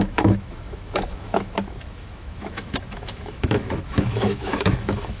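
Hands working on a car's wiring harness, wrapping wires with insulating tape: a string of irregular clicks and short crackles of tape and plastic. They are loudest about half a second in and again around three and a half to four and a half seconds in.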